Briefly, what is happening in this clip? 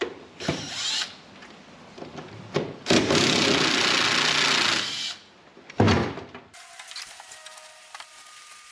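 Cordless drill running in short bursts.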